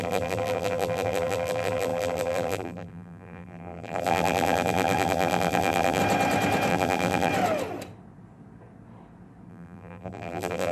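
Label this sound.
sewing machine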